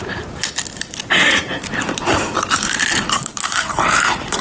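Donut-shaped lollipop candy bitten and crunched between the teeth: a run of short, sharp cracking clicks, with one louder burst about one and a half seconds in.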